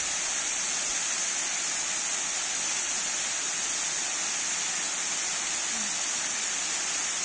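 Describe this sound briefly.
Small waterfall: thin streams of water falling and spattering down a mossy rock face, making a steady, bright hiss.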